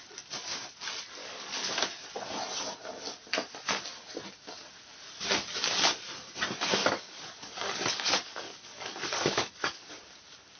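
Bubble wrap and plastic packing being pulled and handled, crinkling and rustling in irregular bursts.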